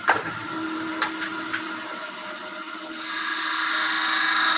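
Wood lathe running with a steady hum and a few light clicks. About three seconds in, a turning tool starts cutting the spinning spalted-wood blank with a loud, steady hissing scrape as it dresses the top of the piece.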